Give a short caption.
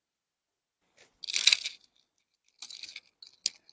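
Cloth and packaging being handled: irregular bursts of rustling and crinkling with a few sharp clicks.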